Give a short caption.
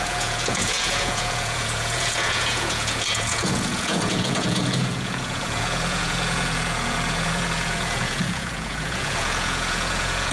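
Kubota machine's engine running steadily, its note shifting a few times as the throttle or load changes.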